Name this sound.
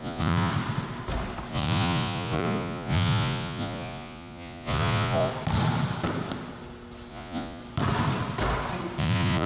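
basketball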